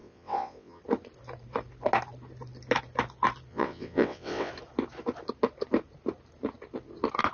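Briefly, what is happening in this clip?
Biting and chewing pieces of edible chalk and clay: runs of sharp, irregular crunches with short pauses between bites.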